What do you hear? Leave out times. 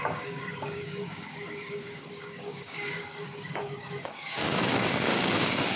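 Sawmill band saw cutting lengthwise through a rubberwood log, loud and harsh while the blade is in the wood.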